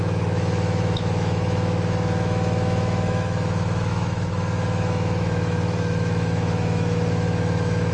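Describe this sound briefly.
Well drilling rig's engine running steadily.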